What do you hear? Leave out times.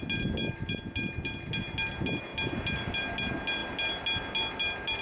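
Westinghouse hybrid railway level-crossing bells ringing with rapid, even strokes, each stroke leaving a steady ringing tone.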